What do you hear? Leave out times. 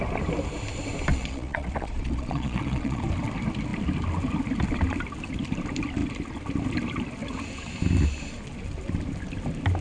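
Scuba regulator breathing heard underwater.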